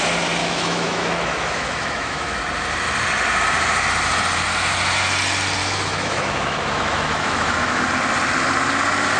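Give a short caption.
Vintage trucks driving past one after another, their engines rising in pitch several times as they pull away and shift up through the gears.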